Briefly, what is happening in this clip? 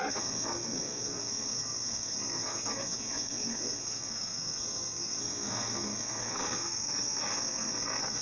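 Steady, high-pitched chorus of insects buzzing without a break, with scattered brief rustles.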